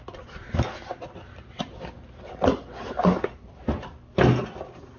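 Cardboard packaging being handled: scattered knocks, scrapes and rustles of boxes being set down and moved, the loudest about four seconds in.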